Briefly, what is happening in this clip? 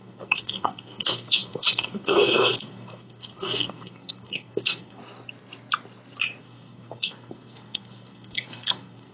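A person slurping and chewing instant ramen noodles close to the microphone.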